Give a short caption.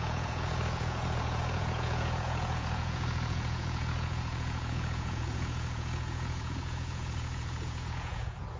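Toy backhoe loader running, with a steady low engine-like drone.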